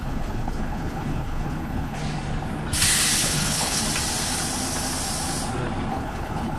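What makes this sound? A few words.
bus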